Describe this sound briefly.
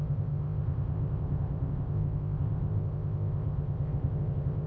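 Eighth-generation Honda Civic (Reborn) engine, heard from inside the cabin, pulling hard through the gears.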